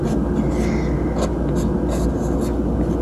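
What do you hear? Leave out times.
Pigma Micron fineliner pen scratching faintly on watercolor paper in short, separate strokes as lines are inked over paint.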